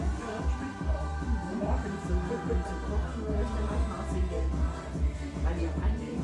Sedansberg, Wuppertal, Deutschland - schützeneck
schützeneck, schützenstr. 109, 42281 wuppertal